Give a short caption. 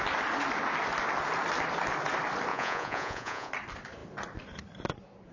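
Audience applauding at the close of a talk.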